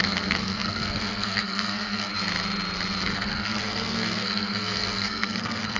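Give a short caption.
SK450KK2 quadcopter's electric motors and propellers droning in flight, heard from the keycam on its frame. The pitch wavers up and down as the throttle changes.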